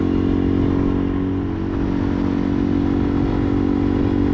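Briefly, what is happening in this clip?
Yamaha TW200's single-cylinder four-stroke engine running at steady revs under way.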